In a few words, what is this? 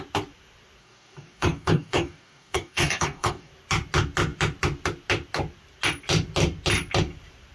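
hammer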